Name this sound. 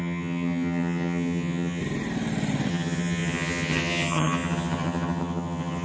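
motor vehicle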